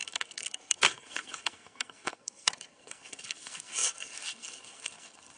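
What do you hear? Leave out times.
Footsteps crunching and rustling through dry fallen leaves, with irregular crackles and a few sharp clicks.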